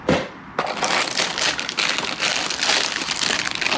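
Plastic packaging crinkling and rustling continuously as fishing-lure packs are handled and drawn out of a box, after a single sharp click just before.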